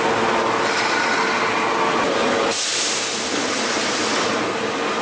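Osaka Metro Midosuji Line subway train standing at the platform with its doors open, its on-board equipment giving a steady hum. About three seconds in, a sharp hiss of released air fades away over a second.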